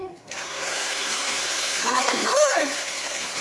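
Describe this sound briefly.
Electric hand mixer running steadily with its beaters in a metal saucepan of batter.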